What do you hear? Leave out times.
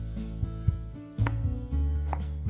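Chef's knife dicing an onion on a wooden cutting board.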